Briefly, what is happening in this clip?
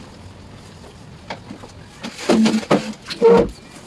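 A bamboo armchair being shifted on the floor: a few scrapes and knocks.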